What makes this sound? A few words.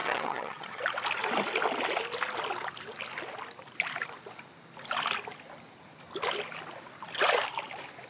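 water splashing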